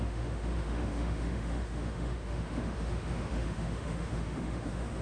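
Cabin sound of a route bus driving: a steady low engine drone with road noise from tyres on a wet, slushy road.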